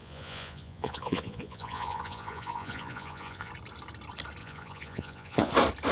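Used engine oil dripping and trickling into a drain pan. A cluster of louder knocks and rustles comes near the end.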